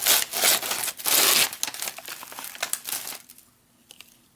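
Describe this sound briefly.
Paper packaging of a Wasa Husman crispbread pack crinkling and rustling as it is opened by hand and a slice of crispbread is pulled out. The crinkling is loud and continuous.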